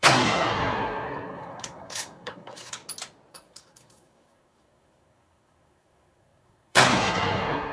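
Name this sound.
rifle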